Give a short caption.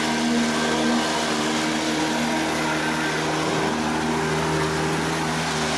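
Small tiller-steered outboard motor running steadily with the boat under way, an even hum of stacked tones over a rush of water and wind noise.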